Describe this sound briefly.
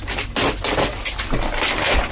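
Thin plastic wrapping crinkling and rustling in irregular crackly bursts as it is pulled and peeled off a mattress.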